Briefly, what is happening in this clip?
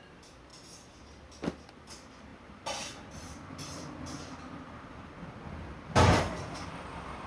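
A few light clicks and knocks over a low steady hum.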